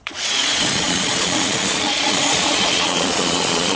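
Pressure washer gun spraying a steady high-pressure jet of water onto car exhaust tips, rinsing off wheel cleaner and loosened soot. The spray starts about a quarter second in and holds steady.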